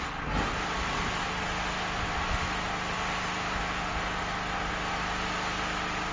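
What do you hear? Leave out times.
Pressure washer running with a steady hum while its water jet hisses against the car.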